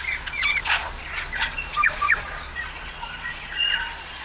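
A tui singing faintly: scattered short whistles, a few clicks and quick up-and-down notes, with gaps between phrases.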